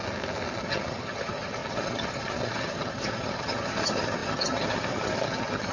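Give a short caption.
Steady hiss of a lit Bunsen burner flame.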